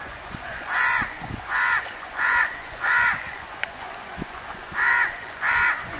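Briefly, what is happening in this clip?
A bird cawing, seven short harsh calls.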